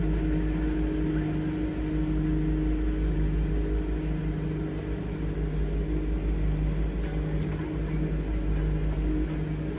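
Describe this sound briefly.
Engine of a Wood-Mizer LT70 sawmill running steadily with an even, pulsing hum, the saw head not cutting.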